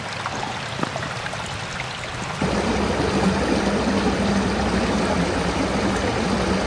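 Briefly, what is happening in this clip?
A run of irregular crunches and knocks.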